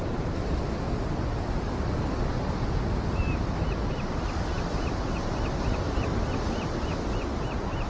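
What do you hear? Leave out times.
Ocean surf washing over a rocky shore, a steady rushing with a low rumble of wind on the microphone.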